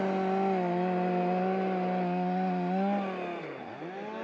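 Chainsaw running at high revs with a steady engine note. Near the end its pitch drops sharply and climbs back up.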